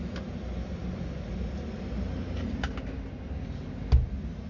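1997 Freightliner FLD120 semi truck's diesel engine idling with a steady low rumble, heard inside the cab. A few light clicks, and a sharp thump about four seconds in.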